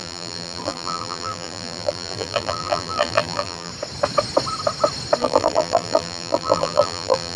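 Red junglefowl clucking. Scattered short clucks give way to a rapid run of them from about three and a half seconds in until near the end, with brief trilling calls in between, over a steady high-pitched buzz.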